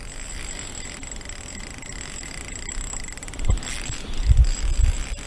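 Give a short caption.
Small spinning reel being cranked in a steady retrieve, a light mechanical ticking and whirring, with a few low handling thumps from the rod.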